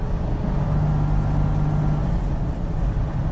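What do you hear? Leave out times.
Steady low drone of a semi truck cruising on the highway, heard from inside the cab: diesel engine and tyre noise running without a break.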